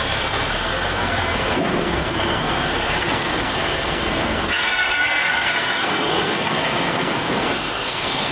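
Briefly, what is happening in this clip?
A forklift running as it shoves a heavy steel wood chipper into a shipping container, the machine's steel base scraping and squealing against the container floor. Loud and steady throughout, with high squeals that come and go over a wavering lower whine.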